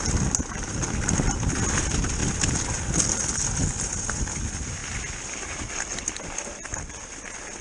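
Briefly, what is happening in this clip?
Electric mountain bike tyres rolling fast over loose rocky stone, with stones crunching and clicking under the wheels, the bike rattling and a low rumble of wind.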